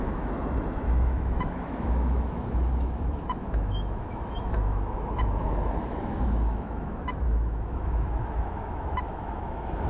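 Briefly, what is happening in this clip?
Kaabo Wolf King GT electric scooter riding at speed: wind buffeting the chest-mounted mic over steady road and tyre noise.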